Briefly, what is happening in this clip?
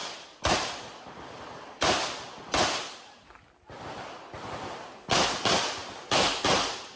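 Pistol shots fired in a practical shooting stage run: about fifteen sharp reports, many as quick pairs, each trailing a short echo.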